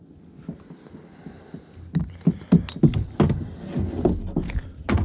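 Irregular clicks and knocks, mostly in the second half, from a small largemouth bass and its lure being handled and unhooked against a plastic kayak.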